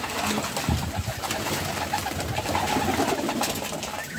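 Flock of domestic pigeons cooing as they crowd around dishes of grain, with wing flaps and many short clicks and scuffles from pecking and jostling.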